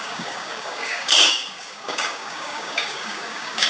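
A single sharp clack about a second in, with a brief ringing tail, then a few lighter taps and knocks. These are hard objects (plastic box, wooden slats, a plastic bottle) knocking against each other and the tiled floor as the monkeys clamber over them.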